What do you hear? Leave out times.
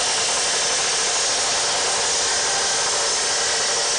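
Abrasive chop saw cutting into the steel shell of a scroll compressor.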